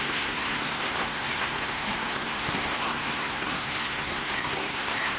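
Rain falling on shallow muddy floodwater covering a road: an even, steady hiss of drops.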